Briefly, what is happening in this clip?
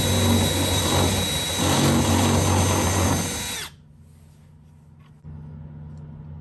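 Milwaukee cordless drill driving a step drill bit through thin aluminium sheet: a steady high motor whine over the grinding of the cut.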